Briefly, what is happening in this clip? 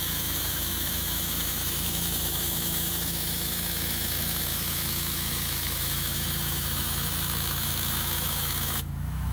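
A pressure washer's engine running steadily under the hiss of high-pressure water jets spinning beneath a Whisper Wash Classic 20-inch surface cleaner on concrete.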